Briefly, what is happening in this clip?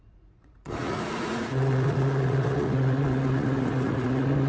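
Countertop blender jar handled with a few sharp clicks.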